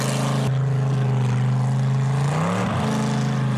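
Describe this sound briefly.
Mega mud truck's engine revving up and dropping back several times as it accelerates and turns across dirt.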